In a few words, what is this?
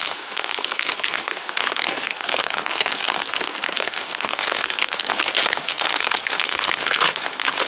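rain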